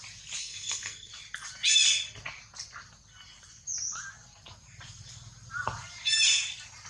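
Two short, high-pitched animal calls, each with several tones stacked, about four seconds apart, over faint rustles and small clicks.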